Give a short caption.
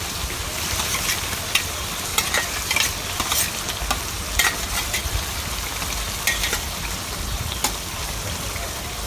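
Bottle gourd and fried tilapia sizzling in a wok over a wood fire, a steady hiss with sharp clinks now and then from a metal spoon and spatula striking the pan as the fish is added and stirred.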